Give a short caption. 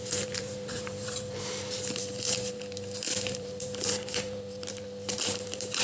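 Thin plastic packaging pouch being handled and pulled open, crinkling and rustling.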